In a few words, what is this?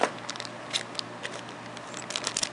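plastic bag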